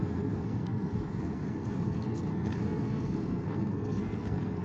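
Cabin noise of a Boeing 737-800 taxiing: a steady low rumble from its CFM56 turbofan engines at taxi power and the wheels rolling over the taxiway.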